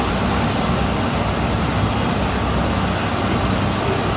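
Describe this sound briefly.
Ford F-150's engine idling steadily while it warms up to full operating temperature after an automatic transmission oil and filter change, a low even hum in a reverberant workshop. A few short sharp clacks stand out.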